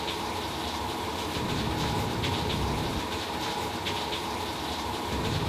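Water running steadily in a bathtub, a low even rush with a few faint ticks.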